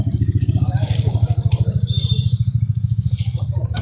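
A vehicle engine idling with a rapid, even chugging pulse that drops away at the end, with people talking faintly underneath.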